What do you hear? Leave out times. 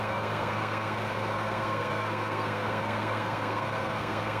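Steady electrical hum with an even fan-like hiss from running surgical equipment, unchanging throughout.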